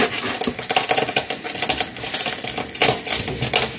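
Kitchen knife chopping garlic cloves on a wooden cutting board: a run of light, quick, uneven taps, with one sharper knock about three seconds in.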